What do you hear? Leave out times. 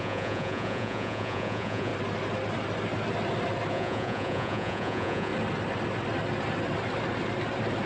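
Mobile rice mill running while milling palay: a steady engine hum with the dense rush of the hulling and milling machinery.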